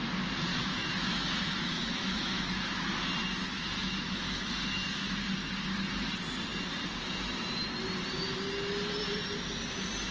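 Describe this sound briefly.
Jet engines running.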